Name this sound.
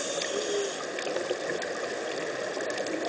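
underwater bubbles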